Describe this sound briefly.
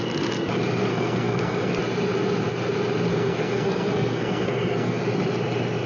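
Automatic ramen cooker boiling instant ramen in a paper bowl: a steady bubbling boil over a constant machine hum.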